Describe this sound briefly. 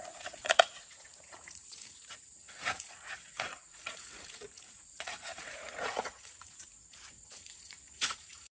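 Hoe chopping into and scraping through wet, muddy soil.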